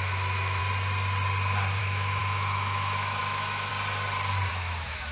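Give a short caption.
Peugeot 406 petrol engine being started after a carbon-clean treatment of its combustion chambers.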